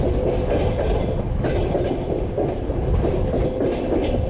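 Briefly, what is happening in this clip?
Passenger train compartment coach running on the track, heard from its open window: a steady rolling rumble with the clickety-clack of wheels over rail joints and a faint steady tone.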